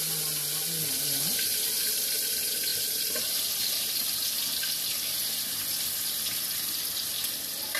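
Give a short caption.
Pindang fish frying in hot oil in a lidded wok: a steady hissing sizzle that slowly eases off.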